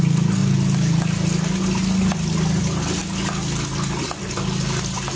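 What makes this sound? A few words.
water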